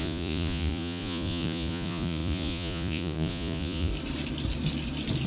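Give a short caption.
Kitchen sink tap running steadily, water splashing into the sink.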